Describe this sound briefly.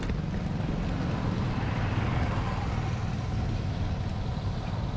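Wind and road noise rumbling on a bicycle-mounted GoPro during a ride through motor traffic.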